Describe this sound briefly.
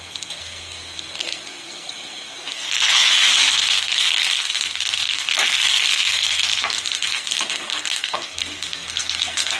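Peppercorns and cashews frying in ghee in a small pan, sizzling steadily, as a tempering for ven pongal.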